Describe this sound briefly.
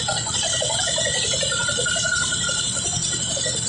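Boeing CH-47 Chinook helicopter running on the ground, its tandem rotors turning: a steady low drone under a steady high whine and hiss, with a crowd's voices scattered through it.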